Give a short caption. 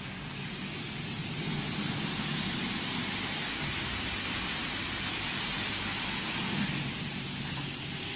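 Double-head aluminium cutting saw running.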